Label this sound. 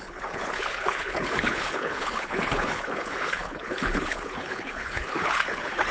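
water splashing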